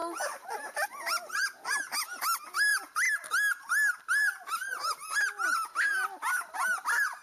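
A litter of young Boerboel puppies whimpering and squealing: a steady string of short, high cries that rise and fall in pitch, several a second, from more than one pup at once.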